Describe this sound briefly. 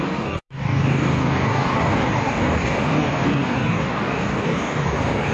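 Highway traffic.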